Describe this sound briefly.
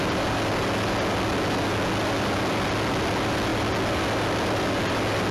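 Steady drone of a small propeller aircraft's engine at constant power, mixed with loud rushing airflow, unchanging throughout.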